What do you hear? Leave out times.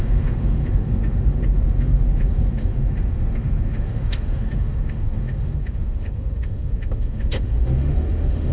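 Inside a car's cabin.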